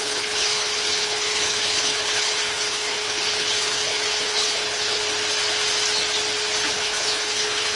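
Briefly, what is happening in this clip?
Vegetable manchurian balls deep-frying in hot oil in a kadhai: a steady sizzling hiss over a steady hum.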